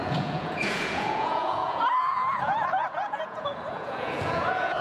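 Sounds of an indoor basketball game in an echoing sports hall: shoes squeaking on the court floor in quick chirps near the middle, a few knocks of the ball, and players calling out.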